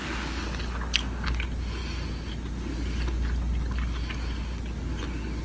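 A man chewing a mouthful of cooked mountain lion backstrap, faint and soft, with a single light click about a second in.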